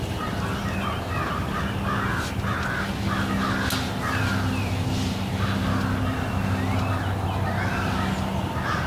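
Crows cawing in repeated series, over a steady low hum, with one sharp click about three and a half seconds in.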